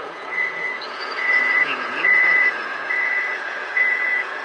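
Reversing beeper of a radio-controlled model truck: a steady high beep repeating a little faster than once a second.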